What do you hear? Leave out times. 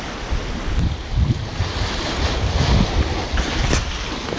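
Wind buffeting the microphone in gusts, over the wash of sea waves breaking against the concrete tetrapods of a breakwater.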